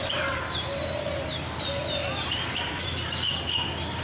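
Several birds calling: many short high chirps and whistled slides, some falling in pitch, over lower repeated notes, with a steady low background rumble.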